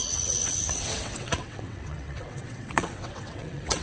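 Badminton rackets striking a shuttlecock in a rally: four sharp hits about one to one and a half seconds apart. The first hit is followed by about a second of hiss, over a steady low hum.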